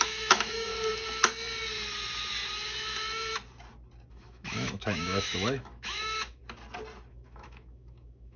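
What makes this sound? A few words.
electric screwdriver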